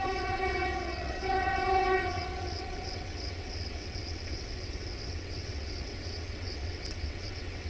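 Diesel locomotive horn, two blasts of about a second each, from a BR232 Ludmilla approaching at the head of a freight train. Crickets chirp steadily throughout.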